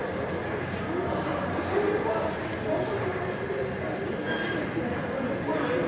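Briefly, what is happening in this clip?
Indistinct background voices over a steady rumbling noise, with a few faint knocks.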